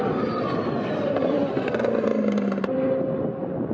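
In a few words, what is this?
race car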